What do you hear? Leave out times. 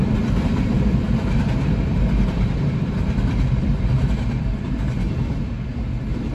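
Freight cars of a long manifest train rolling past a grade crossing: a steady, unbroken rumble of steel wheels on rail.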